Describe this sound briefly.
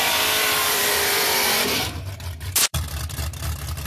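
Fox-body Ford Mustang drag car's engine revving hard, rising and falling over a loud hiss. After a break it settles into a steady low idle with a quick even pulse as the car sits at the starting line.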